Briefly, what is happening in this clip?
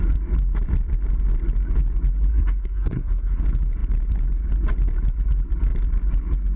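Mountain bike rolling fast over dirt singletrack: a steady, loud low rumble of tyres on the trail and wind buffeting the action-camera microphone.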